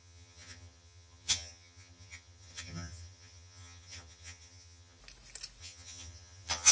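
Scattered sharp clicks and light knocks of a plastic battery-pack case being handled and pried open. The loudest cluster of snaps comes about six and a half seconds in, as the two case halves come apart. Brief low voice sounds come about two and a half seconds in and again just before the end.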